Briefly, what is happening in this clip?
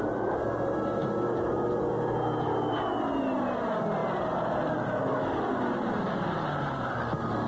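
Propeller-driven World War Two fighters, a Vought F4U Corsair among them, making low passes. The engine drone drops in pitch as each aircraft goes by, several times over.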